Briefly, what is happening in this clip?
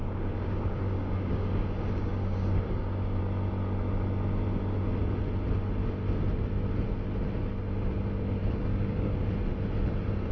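Honda XRE 300 single-cylinder motorcycle engine running at a steady cruising speed, its pitch unchanging, under a constant rush of wind and road noise.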